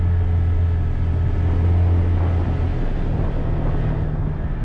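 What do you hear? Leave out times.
Motorbike engine running steadily under way.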